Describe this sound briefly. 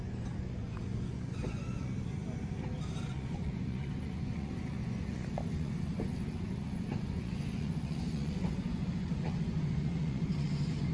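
Chiltern Mark 3 coaches rolling slowly past, with a low diesel engine drone from the Class 68 locomotive propelling at the rear, its Caterpillar V16 growing steadily louder as it approaches.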